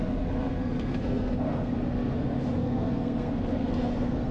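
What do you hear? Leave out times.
Volvo B9TL double-decker bus on the move, heard from inside.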